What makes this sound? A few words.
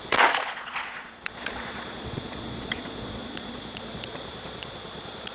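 revolver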